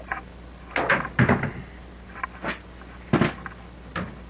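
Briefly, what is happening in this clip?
Irregular knocks, taps and scrapes from a chimney inspection camera and its cable rubbing against the brick walls of a flue as it is lowered, over a faint steady low hum.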